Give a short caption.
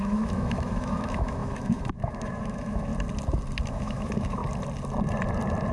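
Muffled underwater sound from a camera held below the surface: a continuous low rumble of moving water.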